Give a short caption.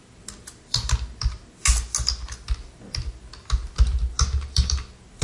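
Typing on a computer keyboard: irregular runs of keystrokes with short pauses between them, and a few single louder strokes.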